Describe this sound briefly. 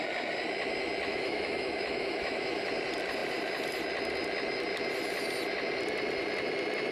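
Electric 5840-555 worm-gear motors of a 3D-printed 1:14 scale RC bulldozer whining steadily as the model runs.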